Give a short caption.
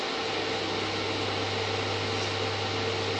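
Steady hum and hiss.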